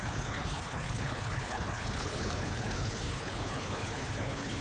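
Farm tractor engine running steadily as the tractor drives across the track, a low even drone.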